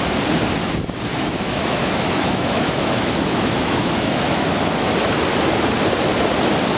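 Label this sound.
waterfall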